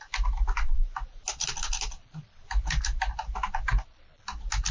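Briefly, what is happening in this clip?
Typing on a computer keyboard.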